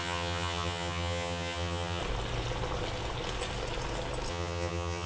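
A vada of urad-dal and wheat-flour dough deep-frying in hot oil in a kadhai: a steady sizzle with fine crackling.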